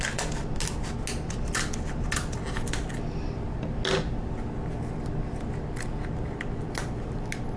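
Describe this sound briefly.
King crab leg shell being cut with kitchen shears and cracked apart by hand.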